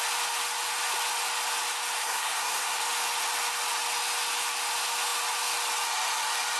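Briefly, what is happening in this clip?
Drill press running with its bit cutting into a steel C-channel: a steady hum from the machine under the rasping of the cut.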